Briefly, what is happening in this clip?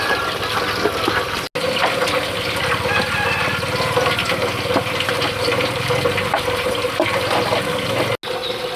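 A cleaver scraping scales off small fish on a wooden chopping board, a wet rasping broken by sharp knocks and clicks of the blade on the wood.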